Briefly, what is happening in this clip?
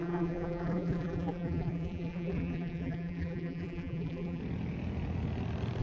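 Motorcycle traffic crossing a bridge, with small motorcycle engines and a motorcycle sidecar tricycle passing.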